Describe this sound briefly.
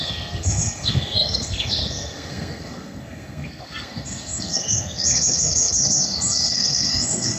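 Small birds chirping and singing.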